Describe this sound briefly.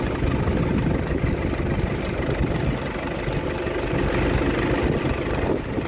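Tractor engine running steadily at idle.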